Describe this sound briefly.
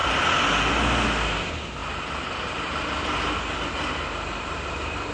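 Tata 407 mini bus's diesel engine running steadily.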